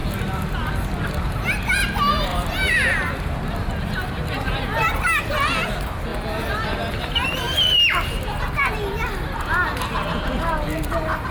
Taipei Cinema Park - Plaza
Students and people on the square, Chatting and rest of the public, Group of young people are practicing skateboard and dance, Binaural recordings, Sony PCM D50 + Soundman OKM II
Taipei City, Taiwan, 19 October